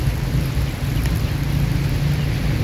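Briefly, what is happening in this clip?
Steady outdoor background noise: a low rumble with a light hiss over it, with no distinct events.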